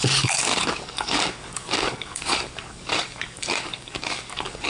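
Potato chips being bitten and chewed: a run of sharp, dry, irregular crunches, a few every second.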